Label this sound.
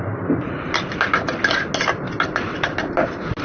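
pressure cooker, spoon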